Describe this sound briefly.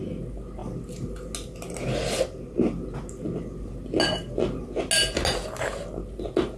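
Metal spoon scraping and clinking against a glass bowl while scooping chana chatpate. There are several sharp clinks.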